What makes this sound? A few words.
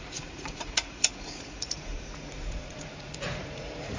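torque wrench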